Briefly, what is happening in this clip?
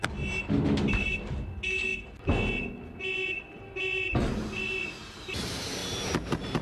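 A horn or alarm sounds in short repeated blasts, with a few heavy clunks between them.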